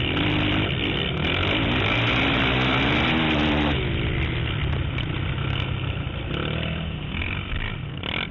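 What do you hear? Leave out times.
Quad ATV engine running at racing speed.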